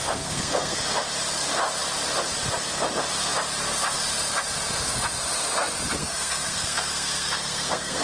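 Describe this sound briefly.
Low-pressure water spray from a pressure-washer wand hissing steadily onto a barrel-tile roof during a water-only roof cleaning, with a pump engine running steadily underneath.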